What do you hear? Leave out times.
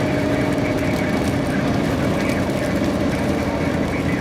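Steady road and engine noise of a vehicle driving at highway speed, heard from inside the cabin, with a steady low hum.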